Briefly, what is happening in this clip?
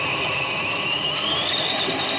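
Electric motor and gearbox of a radio-controlled scale Mercedes model whining as it drives, heard from a camera inside its cab.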